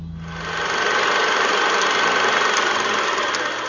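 The last low double-bass note dies away. About half a second in, a steady mechanical rattling noise takes over, holds evenly, and cuts off abruptly just after.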